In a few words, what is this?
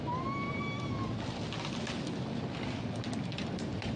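animal call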